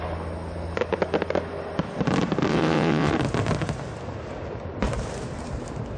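Starmine fireworks display: shells launching and bursting in quick succession. A run of sharp cracks and rapid crackling leads into a louder, dense burst about two seconds in that lasts over a second, then a single sharp bang a couple of seconds later.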